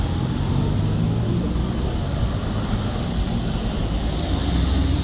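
City road traffic: a steady low drone of bus and car engines over road noise.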